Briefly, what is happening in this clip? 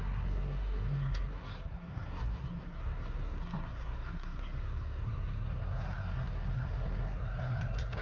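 Tractor diesel engine running in the cab while it works a rear-mounted backhoe digging a trench, its pitch dipping and recovering as the load changes.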